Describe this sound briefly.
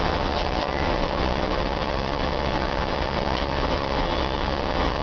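A few faint, scattered clicks of a hand on the knobs and front panel of a Uniden President Madison CB radio, over a quiet steady hum.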